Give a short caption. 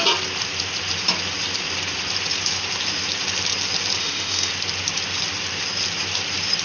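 Vermicelli being stirred into boiling curry in a steel kadhai over a high gas flame.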